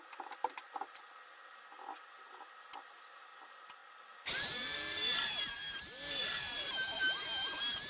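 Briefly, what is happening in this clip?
Cordless drill running in bursts, most likely driving screws into pallet wood.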